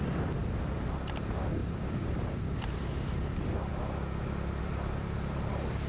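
Bajaj Dominar 250's single-cylinder engine running steadily at cruising speed, about 70 km/h, under heavy wind rush on the microphone.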